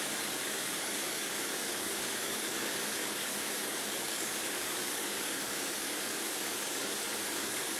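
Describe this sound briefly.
Multi-blade granite block cutter's circular saw blade cutting through a granite block under a water coolant spray: a loud, steady, unchanging hiss of blade on stone and spraying water, with a faint motor hum beneath.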